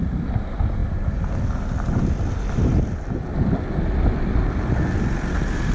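Wind buffeting the camera microphone in a steady low rumble, over a Toyota car pulling slowly out of a gravel driveway.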